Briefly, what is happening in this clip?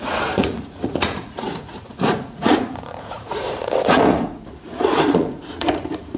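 Slotted laminated particleboard panels being slid together by their notches into a divider grid: wood rubbing and scraping, with a series of light knocks.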